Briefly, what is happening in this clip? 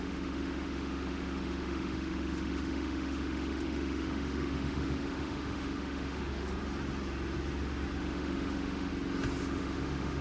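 A steady low electrical or fan-like hum, with a few sharp clicks of small plastic toy pieces being handled and set down.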